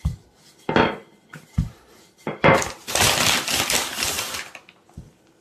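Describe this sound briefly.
Wooden rolling pin rolling out pastry dough on a hard worktop: a run of separate knocks and thuds as the pin is set down and pushed over the dough.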